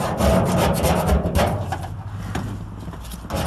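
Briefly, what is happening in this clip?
Hand scraper scraping old sound-deadening material off the bare steel roof panel inside a Chevrolet Caprice, in bursts of rapid rasping strokes.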